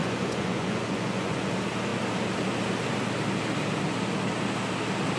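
Steady rushing noise of heavy rain and floodwater, even and unbroken, with a faint low hum under it.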